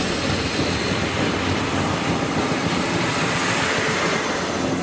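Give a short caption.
A Class 165 Turbo diesel multiple unit approaching, its engine drone growing steadily louder.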